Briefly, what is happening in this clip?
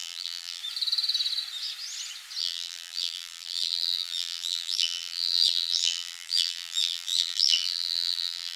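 Oriental greenfinch singing.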